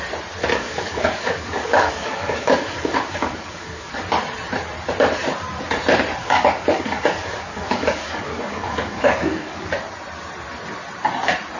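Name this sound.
kitchen utensils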